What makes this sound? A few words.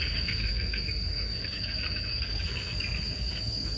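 insects and rooster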